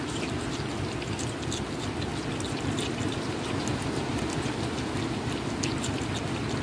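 Baby opossums eating from a bowl of wet diced fruit: faint, steady wet smacking and many small clicks of chewing.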